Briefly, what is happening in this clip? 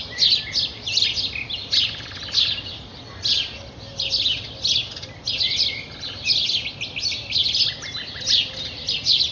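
Dawn chorus of several songbirds.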